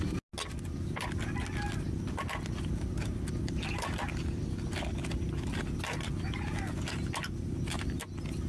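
Wild snail shells clicking against each other and against a clay pot as they are dropped into it by hand, a sharp click every second or so. A steady low rumble runs underneath.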